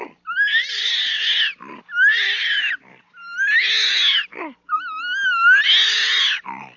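An animal calling: five harsh, rising screams of about a second each, with short breaths between them.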